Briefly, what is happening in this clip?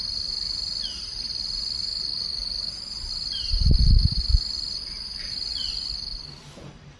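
Steady high-pitched insect chorus, a continuous shrill buzz that wavers slightly.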